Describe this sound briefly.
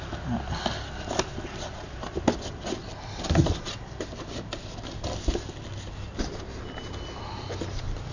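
Cardboard and paper knife boxes being handled and shifted inside a cardboard shipping carton: scattered light knocks, taps and scuffs, over a steady low hum.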